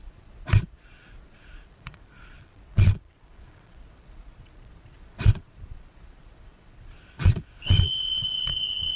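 Airsoft shots: five sharp single cracks, one to two and a half seconds apart. Near the end a steady high-pitched tone starts and holds for about a second and a half.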